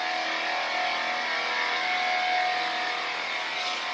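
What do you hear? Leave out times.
Carriage-type multi-blade saw machine running steadily.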